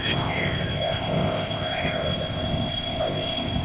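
Steady low rumble of fire apparatus engines running at the scene, with a constant high-pitched whine over it and faint voices in the background.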